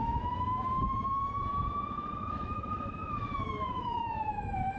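Vehicle siren wailing: its pitch climbs slowly for about three seconds, falls, then starts to rise again near the end, over a steady low rumble.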